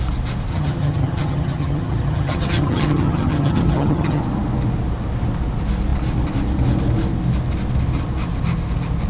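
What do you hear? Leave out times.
A watercolor brush rubbing and scratching on paper in short strokes over a steady low hum.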